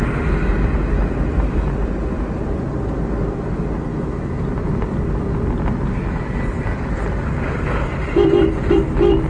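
Steady road and engine rumble of a moving car, heard from inside the cabin. Near the end a vehicle horn sounds a few short beeps.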